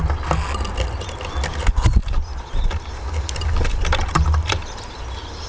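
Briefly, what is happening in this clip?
Uneven low rumble of wind on the microphone that swells and fades, with scattered sharp clicks and taps of small birds pecking and hopping on a wooden bird table.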